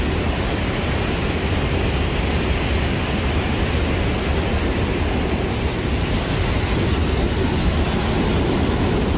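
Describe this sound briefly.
Floodwater pouring through a dam's open spillway gates.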